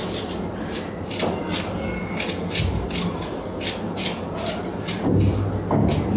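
Steel spoon scraping the skin off fresh ginger root: a quick, irregular series of short scrapes. Two dull knocks about five and a half seconds in.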